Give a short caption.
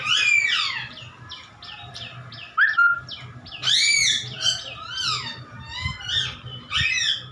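Newborn German Shepherd puppies squeaking and mewling while they nurse.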